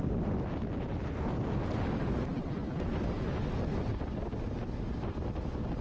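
Speed motorboat running fast: wind buffeting the microphone over the steady rush of the hull and its wake through the water.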